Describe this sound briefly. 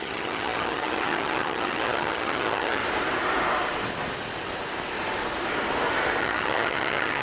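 EXAIR EasySwitch compressed-air wet-dry vacuum running in dry mode, a loud steady rush of air with a steady high whistle, as its nozzle sucks up dry debris from the floor.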